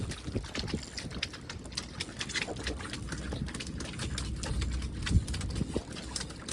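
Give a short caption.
Water sloshing against a boat's hull under a low wind rumble, with a fishing reel ticking as a hooked fish is played.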